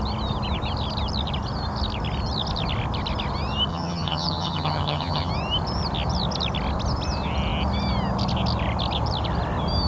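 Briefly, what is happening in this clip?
Many small birds chirping and twittering at once in a dense, continuous chorus.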